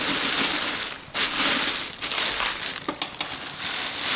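Plastic packing wrap crinkling and rustling as it is handled and lifted off a saxophone in its case, dropping off briefly about a second in, with a few light clicks later on.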